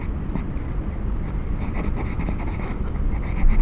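A pen scratching on sketchbook paper in quick, repeated short strokes while inking a drawing, with a single low bump near the end.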